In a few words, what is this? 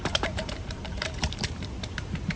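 can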